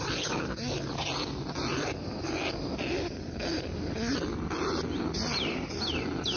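Rustling and footsteps through grass and weeds, in a run of short brushing sounds, with a few short high chirps near the end.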